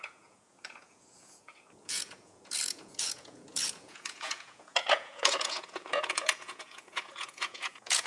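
Sharp clicks and knocks of hand tools and plastic ignition parts as a distributor cap and rotor are taken off and fitted at the front of a BMW M70 V12. The clicks are sparse at first, then come in a dense run of rapid clicks about halfway through.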